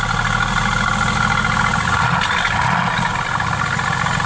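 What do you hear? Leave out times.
Mercedes-AMG GT S twin-turbo V8 idling just after start-up, heard close behind its exhaust.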